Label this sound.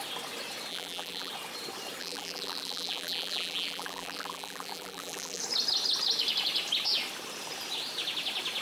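birds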